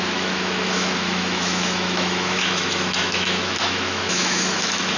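Light metallic clicks and scrapes of a wrench turning the AMC 4.2L inline-six's crankshaft by its harmonic balancer nut, over a steady low background hum. A brief hiss comes in about four seconds in.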